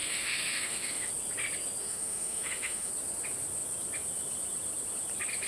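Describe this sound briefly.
White-bibbed babbler calling.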